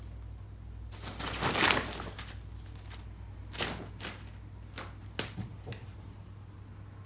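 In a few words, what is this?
kittens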